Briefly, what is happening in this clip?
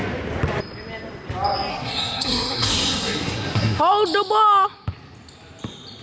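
A basketball dribbling and bouncing on a hardwood gym floor.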